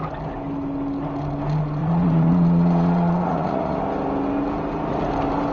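Car engine, heard from inside the cabin, running hard on a race track: its pitch climbs steadily for about two seconds, then drops back and holds.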